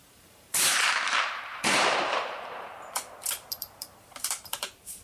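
Two gunshots about a second apart, each with a long ringing tail. They are followed by a quick run of short, sharp metallic clicks as the bolt of a CZ 452 .22 LR bolt-action rifle is worked between shots.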